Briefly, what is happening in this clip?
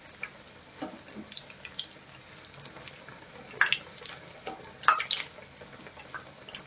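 Batter-coated bread pakoras deep-frying in hot oil in a kadhai.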